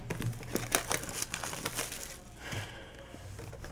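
Plastic shrink-wrap and a cardboard trading-card hobby box being handled and opened by hand: a sharp knock at the start, a run of clicks and crackles, then a stretch of crinkling wrap about two and a half seconds in.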